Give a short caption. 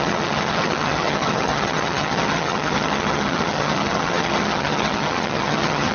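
Helicopter engine and rotor noise heard inside the cabin: a loud, steady drone with a low hum underneath.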